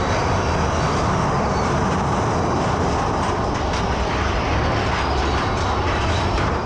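Big Thunder Mountain Railroad mine-train roller coaster's cars running along the track, a loud, steady rumble and rattle heard from on board.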